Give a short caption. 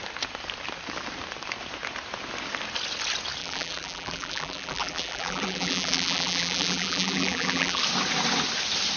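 Rain falling.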